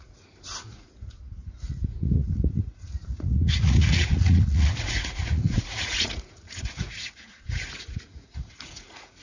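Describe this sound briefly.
A garden hoe scraping and dragging loose soil in irregular strokes, with rustles and dull knocks and short quiet pauses between the strokes.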